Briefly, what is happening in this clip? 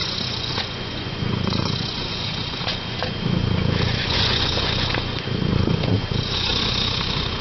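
Domestic cat purring steadily.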